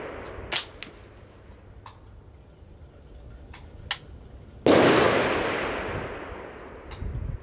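A suppressed .22 LR rifle shot about four and a half seconds in, sharp and followed by a long echo that dies away over a couple of seconds; the echo of the previous shot is still fading at the start. A few light clicks fall between the two.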